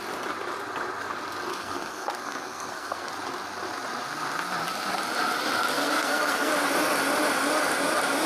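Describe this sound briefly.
Vitamix A3500 blender running its smoothie program on ice and citrus.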